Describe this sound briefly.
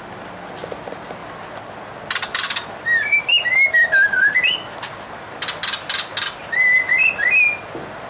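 A four-month-old white-crowned shama singing in short bursts of rising and falling whistled notes, mixed with sharp, rapid clicking notes.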